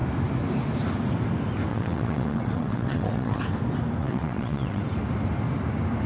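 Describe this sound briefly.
Steady low background rumble of outdoor ambience, with faint scattered clicks and a few brief high chirps.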